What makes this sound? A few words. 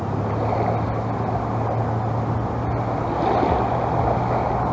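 waves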